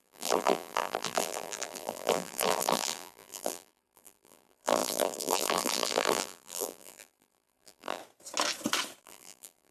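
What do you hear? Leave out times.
A kitten batting and scrabbling at ping pong balls on the cardboard floor of a box: quick clusters of light clicks, taps and scratching in three spells.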